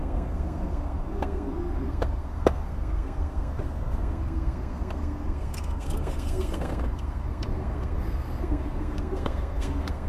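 Nissan X-Trail T30's 2.2-litre diesel engine idling steadily, with a scatter of sharp metallic clicks as the oil dipstick is pulled and wiped.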